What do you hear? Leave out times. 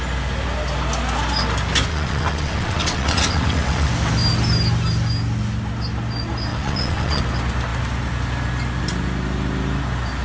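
2008 Roadtec RX-900 asphalt milling machine's diesel engine running with a steady low drone.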